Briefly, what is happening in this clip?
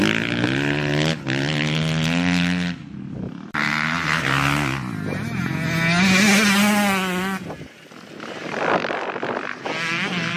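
Motocross dirt bike engines revving, the pitch climbing and dropping again and again as the riders open the throttle and shift gear round the track. The sound changes abruptly several times.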